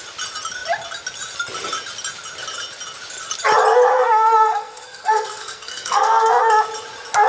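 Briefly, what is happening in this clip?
Pack of Porcelaine hounds giving tongue on the scent of a hare.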